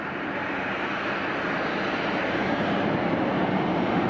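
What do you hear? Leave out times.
Airbus A320 jet engines running on the ground, a loud steady rushing roar that swells and eases a few times.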